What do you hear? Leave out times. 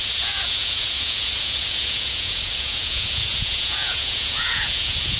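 Wind in a leafy tree.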